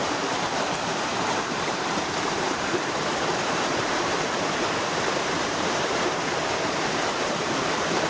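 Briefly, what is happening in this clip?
Mountain stream rushing over rocks and small cascades.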